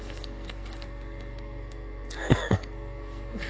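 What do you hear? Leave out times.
A steady low hum.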